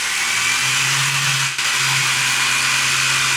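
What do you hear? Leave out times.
Corded DeWalt reciprocating saw running steadily with its blade end pressed against a rubber tire, used as a concrete vibrator to settle wet concrete under the tire bead rather than to cut.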